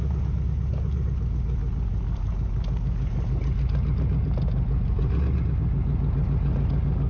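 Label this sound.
car engine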